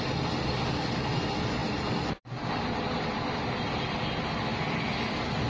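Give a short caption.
Metal lathe running, its cutting tool turning a small metal knob blank and peeling off chips.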